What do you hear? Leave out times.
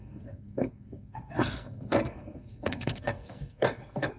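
Irregular handling knocks and clicks, about eight of them, as a rubber V-belt is worked onto the mower deck pulley of a John Deere E120 and the metal arm beside it is lifted.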